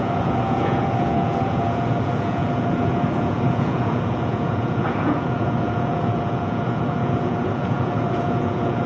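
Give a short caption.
Inside an electric commuter train, the train runs with a steady rumble and a constant hum.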